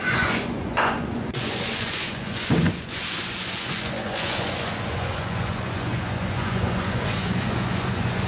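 Plastic bag crinkling and rustling as rockfish are tipped out of it into a plastic colander, with a single knock about two and a half seconds in. A steady background noise follows.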